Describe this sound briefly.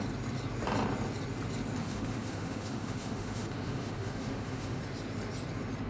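Wire whisk scraping and clinking against the inside of a stainless steel pot as soup is whisked, with a few sharper knocks scattered through, over a steady low hum.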